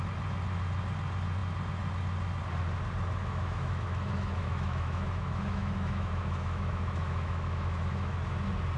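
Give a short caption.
Tractor engine running steadily, heard from inside the cab as a constant low hum.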